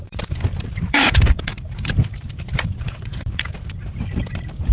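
Hands handling heavy red battery cables and corrugated plastic conduit against a battery pack: scattered light clicks and knocks, with a short louder scraping rustle about a second in.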